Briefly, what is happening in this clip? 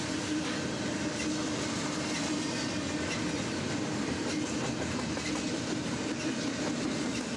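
Double-stack container well cars of a freight train rolling past, with a steady loud rumble and clatter of steel wheels on the rails.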